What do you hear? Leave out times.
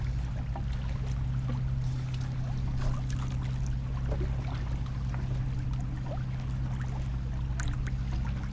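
Small waves lapping and splashing against a kayak hull, over a steady low hum.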